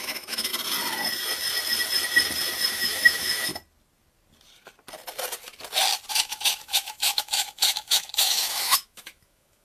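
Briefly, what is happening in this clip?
The cut rim of a glass jar ground on wet sandpaper to smooth its sharp edge.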